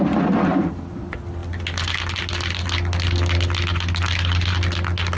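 Aerosol spray-paint can being shaken, its mixing ball rattling in quick clicks from about one and a half seconds in, after a brief handling clatter at the start.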